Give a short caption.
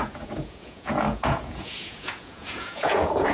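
Weights being set down one after another on the load plate of an MDF model railway bridge under a load test.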